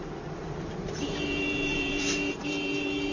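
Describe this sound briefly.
Road noise from a moving vehicle.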